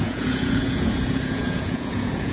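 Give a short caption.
Street noise from a passing motor vehicle.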